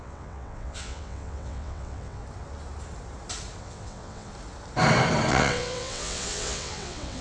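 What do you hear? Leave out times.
Forklift running and pushing a dead electric car into a shop bay: a steady low rumble with a few sharp clicks.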